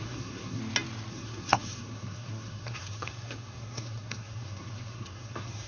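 Goat meat, onions and garlic sizzling in a stainless steel pan while being stirred with a wooden spatula, with scattered clicks and scrapes of the spatula against the pan; the sharpest knock comes about one and a half seconds in.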